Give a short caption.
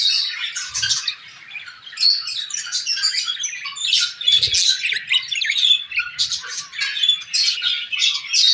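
A flock of budgerigars chirping and warbling, many birds calling over each other without a break.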